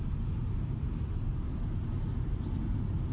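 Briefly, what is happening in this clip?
A moving vehicle's steady low road and engine rumble, heard inside the cabin.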